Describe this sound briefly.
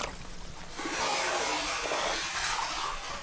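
Baitcasting fishing reel clicking in short, rapid runs while a hooked bass is fought on a heavily bent rod.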